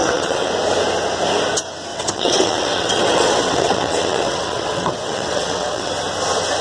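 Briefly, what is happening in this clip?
Steel tube parts of a children's tricycle frame being handled and fitted together, giving a few light metal clicks and knocks over a steady rushing background noise.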